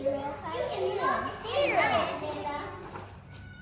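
Young children's voices talking and calling out, one voice swooping sharply up and down in pitch about halfway through, then dropping to quieter room sound in the last second.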